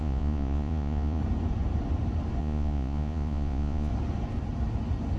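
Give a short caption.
Airbus A380's four jet engines at takeoff power, heard from inside the cabin through the takeoff roll and liftoff.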